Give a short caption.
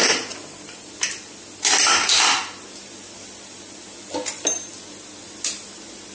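Metal pressure cooker lid clanking and scraping as a stuck lid is worked free and lifted off. There are several sharp knocks.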